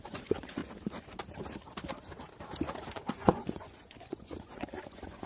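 Central Asian Shepherd dogs moving about on wooden plank flooring: irregular short clicks and taps of claws and paws, with one louder knock about three seconds in.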